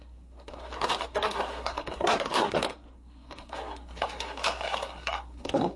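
Stiff plastic packaging trays and small plastic accessories being handled, a run of quick clicks, crackles and clatters with a short pause about two and a half seconds in.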